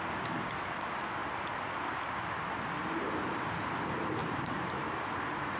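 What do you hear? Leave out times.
Outdoor ambience: a steady background hiss.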